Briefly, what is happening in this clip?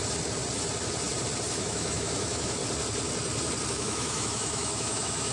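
Tractor diesel engine running steadily, driving a tube-well pump through a shaft. Water gushes from two outlet pipes into a channel.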